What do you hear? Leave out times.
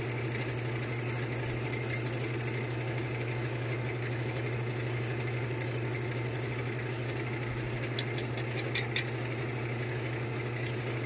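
Wood lathe running steadily with a long drill bit spinning in the headstock chuck, boring into a turned wooden chair spindle fed by hand. Short high-pitched squeals come from the cutting several times.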